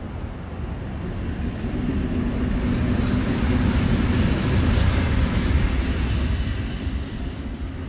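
EU07 electric locomotive passing close by with its train: a rumble of wheels on the rails and motor hum that grows to its loudest about halfway through, then eases as it moves away.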